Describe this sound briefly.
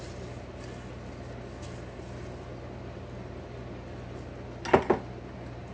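Paper slips rustling and faint clicks against glass as a hand rummages in a glass jar, over a steady low hum.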